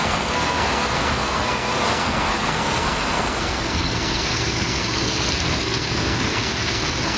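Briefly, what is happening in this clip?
Torrential cyclone rain driven by gale-force wind, heard as a loud, steady rush of noise.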